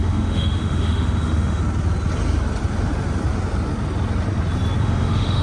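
A two-wheeler's engine runs in a steady low drone, with wind and road noise, heard while riding along.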